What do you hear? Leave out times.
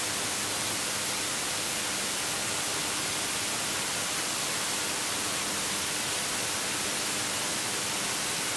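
Heavy wind noise buffeting a handlebar-mounted phone's microphone as a dirt bike rides at road speed.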